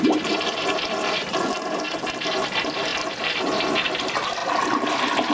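American Standard toilet flushing: the water rushes in suddenly and keeps running loud and steady.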